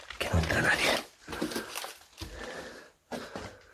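A man's voice in short, indistinct bursts, muttering with no clear words, in a small cellar room; the loudest burst comes about half a second to a second in, followed by quieter ones.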